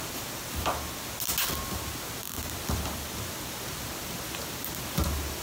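Mostly near silence, broken by a few faint clicks and a short rasp about two and a half seconds in: nylon zip ties being threaded and pulled tight around a plastic mesh tube of sphagnum moss. The loudest click comes about one and a half seconds in.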